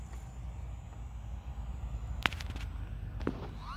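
Wind rumbling on the microphone, with one sharp click a little past halfway through and a softer click about a second later.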